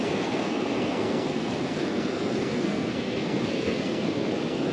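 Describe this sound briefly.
Ocean surf breaking and washing up a sandy beach, a steady rush with no pauses, mixed with wind on the microphone.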